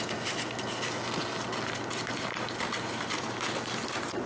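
Thin plastic bag crinkling as it is handled and cut open with scissors: a scatter of light, irregular crackles and snips.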